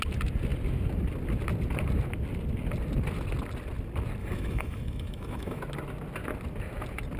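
Mountain bike rolling fast down a rocky dirt singletrack: a steady rumble of tyres over dirt and rock with wind buffeting the microphone, broken by sharp knocks and rattles as the bike hits rocks, the loudest a little under half a second in.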